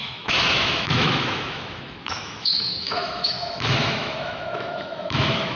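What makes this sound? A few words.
basketball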